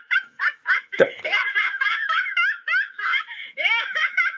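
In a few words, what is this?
laughter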